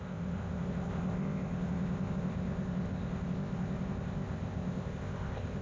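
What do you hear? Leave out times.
Shrimp trawler's diesel engine running steadily, a deep even drone that holds one pitch throughout.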